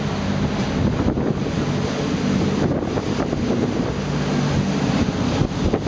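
Wind buffeting the microphone over the rush of churning water from a fast pilot boat's wake, with a steady low engine hum underneath. The buffeting turns choppier near the end.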